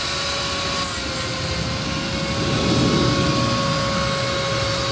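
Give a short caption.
Electric angle grinder running with a steady whine, its disc grinding bolt heads round so they cannot be unscrewed.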